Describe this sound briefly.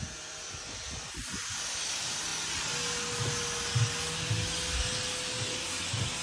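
A steady hiss.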